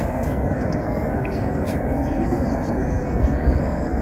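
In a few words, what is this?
wind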